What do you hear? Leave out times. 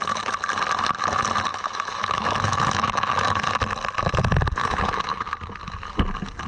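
Heavy spray of water from a hose pouring down onto a steel ship's deck and splashing right over the camera.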